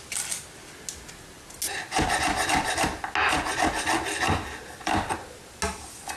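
Chef's knife mincing garlic cloves on a wooden cutting board: a run of quick knocks and scrapes of the blade on the wood, starting about one and a half seconds in.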